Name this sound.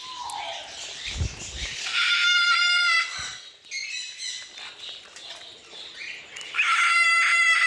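parrot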